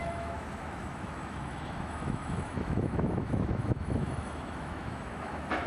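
Steady low rumble and clatter of a Link-Belt LS-518 crawler crane working a clamshell demolition bucket against a concrete office building. Near the end comes a short, louder burst with a squeal.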